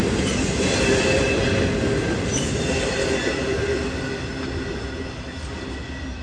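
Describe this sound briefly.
Double-stack intermodal freight train's well cars rolling past on the rails.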